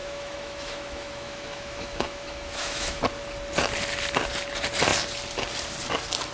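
Close-miked eating sounds: chewing with sharp wet clicks and smacks of the mouth on a mouthful of roast pork belly and rice. About two and a half seconds in, a paper napkin wiped across the mouth adds a rustling hiss for two or three seconds. A faint steady tone runs underneath.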